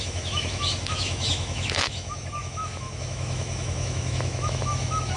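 Birds chirping in short repeated phrases over a steady low hum and a thin, steady high tone. One short, sharp noise about two seconds in is the loudest sound.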